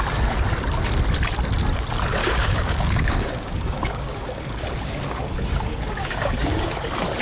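Wind rumbling on the microphone over water washing against shoreline rocks, louder for a moment about three seconds in.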